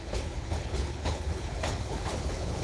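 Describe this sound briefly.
Elevated subway train heard from inside the car as it leaves a station.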